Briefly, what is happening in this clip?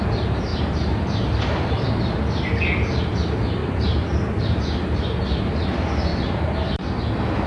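Birds chirping: a dense, rapid twittering.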